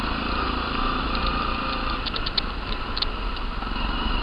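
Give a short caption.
Stels ATV 300 quad bike engine running as it drives along a snowy track.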